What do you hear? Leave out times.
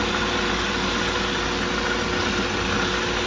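Food processor motor running steadily with a constant hum, pureeing soaked puppy kibble into a thick mush.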